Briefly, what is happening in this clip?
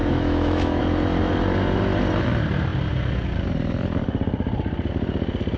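KTM 350 EXC-F four-stroke single-cylinder dirt bike engine, heard close up from the bike itself as it is ridden along a trail. Its pitch rises and falls with the throttle.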